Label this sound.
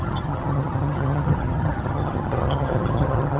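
background noise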